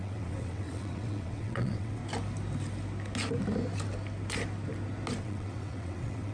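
A metal spoon stirring raw anchovies, sliced radish and onion in vinegar in a bowl: several irregular clinks and scrapes of the spoon against the bowl, with wet squishing in between. The loudest clink comes about two seconds in. A steady low hum lies underneath.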